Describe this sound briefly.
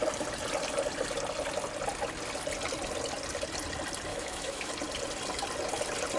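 Steady trickling and splashing of water running down the small rocky stream and waterfall of a large vivarium.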